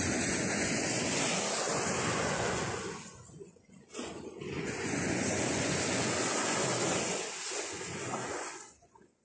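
Baltic Sea surf washing up a sandy beach: two long swells of wave noise, each rising and then falling away, the second fading out near the end.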